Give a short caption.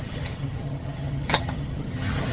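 A steady low mechanical hum.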